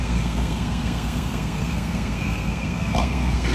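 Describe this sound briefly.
Tractor engine running steadily while working a McHale round baler.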